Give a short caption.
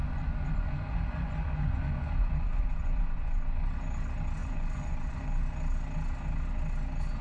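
Volvo B9TL double-decker bus's 9.4-litre six-cylinder diesel running as the bus drives, heard from inside on the upper deck.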